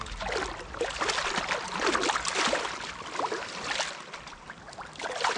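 Small waves lapping and sloshing in shallow lake water, an irregular run of little splashes.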